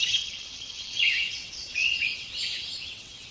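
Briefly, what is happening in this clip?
Small songbirds chirping and singing throughout, in quick repeated phrases of short, high, mostly falling notes.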